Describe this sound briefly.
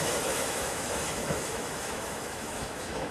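A Keihan Keishin Line electric train running round a sharp curve, its wheels rumbling on the rails.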